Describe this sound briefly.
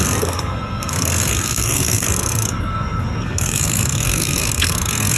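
Fishing reel being cranked under the load of a large amberjack.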